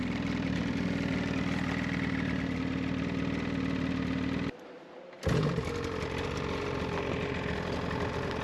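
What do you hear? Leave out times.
Snowmobile engine running at a steady speed while the sled cruises along the trail.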